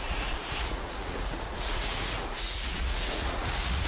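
A large cardboard box being handled and turned on a table, with low rumbling handling noise and a brief rustle about three seconds in.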